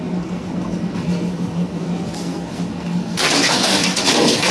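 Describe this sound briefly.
Hailstones clattering densely and rapidly on hard surfaces.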